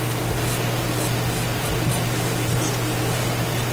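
Bare fingers rubbing Tru-Oil into a wooden shotgun stock: faint, short scratchy rubbing strokes over a steady low hum.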